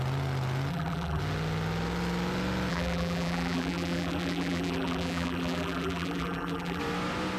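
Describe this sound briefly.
Supercharged engine of a super modified two-wheel-drive pulling truck running flat out as it drags a weight-transfer sled.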